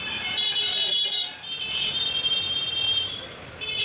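Busy road traffic of motorcycles and auto-rickshaws, with high-pitched horns sounding in long blasts of about a second each, three times.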